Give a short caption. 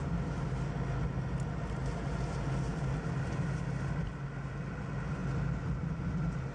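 Car running, a steady engine and road rumble heard from inside the cabin.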